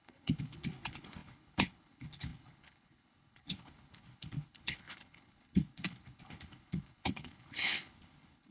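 Typing on an iMac keyboard: quick, irregular runs of soft key clicks as a web address is keyed in.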